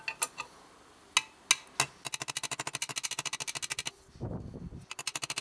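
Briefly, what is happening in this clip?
A few sharp metallic clicks and clanks of metal parts being handled.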